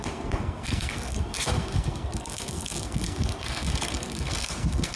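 Crisp crust of freshly baked baguettes crackling under a pressing hand, with parchment paper rustling: a run of irregular sharp crackles.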